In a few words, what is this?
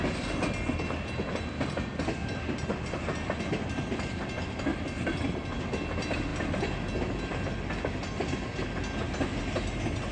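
freight train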